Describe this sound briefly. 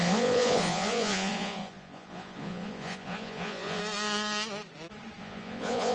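85cc two-stroke motocross bikes revving hard through the gears as they race round a sand track, their pitch climbing and falling again and again as riders open and close the throttle.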